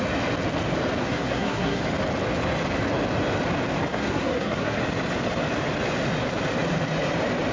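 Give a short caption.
Freight train rolling past.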